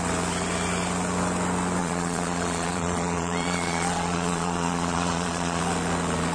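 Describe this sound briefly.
Mahindra tractor's diesel engine running hard and steady under heavy pulling load, with its front wheels lifting off the ground.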